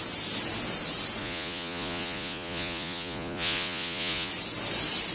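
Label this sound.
airbrush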